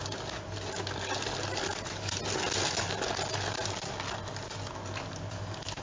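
Baking paper being peeled off the underside of a sponge cake, a soft papery rustling and crinkling, over a low steady hum.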